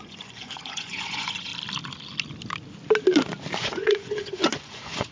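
Water poured from a bottle into a metal camping cup holding pieces of dried beef, a splashing trickle for about three seconds. Then several sharp knocks and scrapes as things are handled.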